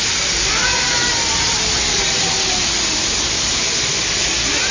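Steam locomotive venting steam: a loud, steady hiss that does not let up.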